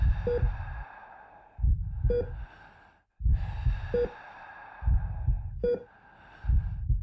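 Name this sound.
breathing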